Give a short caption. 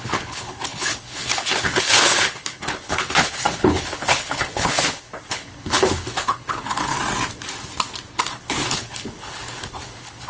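A small knife cutting and scraping into a taped-up cardboard mailer, with packing tape tearing and the cardboard crinkling, in irregular bursts.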